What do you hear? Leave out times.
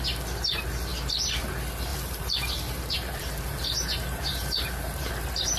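Small birds chirping over and over in short high calls, over a low steady hum.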